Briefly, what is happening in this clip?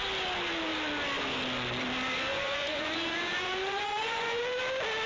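Formula One car's 2.4-litre V8 engine, loud.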